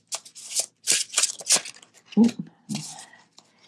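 A tarot deck being shuffled by hand: a quick run of crisp card slaps, about five a second, for roughly two seconds, then a short "ooh" from a woman.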